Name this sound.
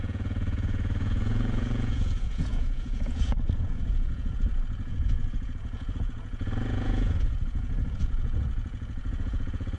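motorcycle engine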